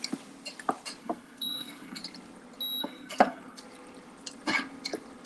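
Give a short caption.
Plastic slotted spatula stirring and scraping a thick, wet onion-tomato masala as it fries in a ceramic-coated pot, with scattered taps and clicks against the pot and soft squishing.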